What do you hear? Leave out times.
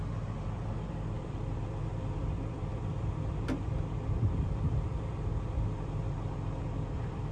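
Steady low drone of idling diesel semi-truck engines.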